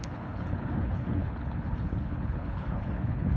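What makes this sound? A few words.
rumble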